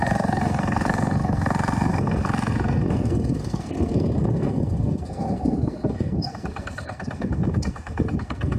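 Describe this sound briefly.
Engine of a walk-behind two-wheel tractor running under load as it pulls a moldboard plough through the soil.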